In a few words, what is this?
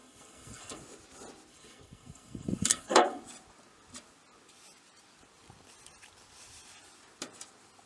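voices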